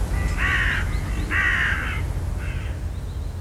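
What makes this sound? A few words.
bird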